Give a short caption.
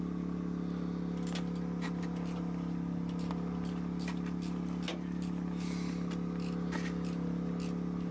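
An engine running at a steady, unchanging speed gives a constant drone. Over it come scattered light rustles and ticks of a paper towel being handled and pierced with a pen to hold small bolts.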